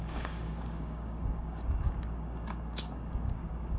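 A cardboard product box being handled: a few light clicks and taps, most of them in the middle of the clip, over a steady low hum.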